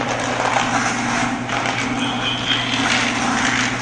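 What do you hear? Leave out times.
Electric drum-type drain-cleaning machine running, its steel cable rattling and scraping in the drum as it is fed into a clogged kitchen floor drain.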